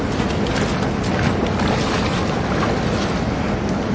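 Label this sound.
river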